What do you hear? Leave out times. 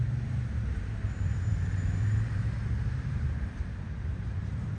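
Steady low rumble of road traffic, with the engines of passing vehicles swelling and fading a few times.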